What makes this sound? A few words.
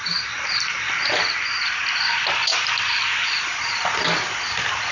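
insects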